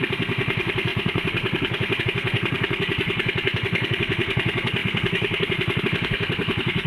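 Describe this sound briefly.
Small engine of a motorised outrigger boat running steadily at cruising speed, with a fast, even beat that does not change.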